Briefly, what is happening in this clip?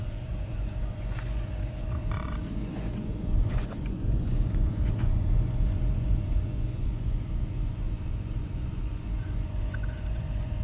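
Tabby cat purring while being stroked: a low, steady, pulsing rumble, with a few faint clicks.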